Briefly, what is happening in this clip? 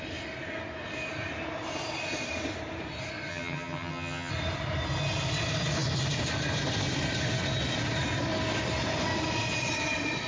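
Double-stack intermodal well cars rolling past on the mainline.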